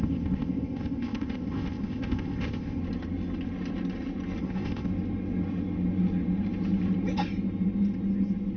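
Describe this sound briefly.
Boeing 767 cabin noise on the ground: a steady low rumble of the jet engines at taxi power.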